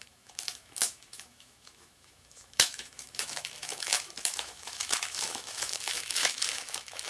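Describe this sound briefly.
DVD packaging being torn open and crinkled by hand.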